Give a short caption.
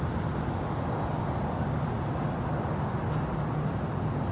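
Insects, such as crickets, trilling steadily in a high pitch, with a faint pulsing chirp beneath it, over a low steady rumble.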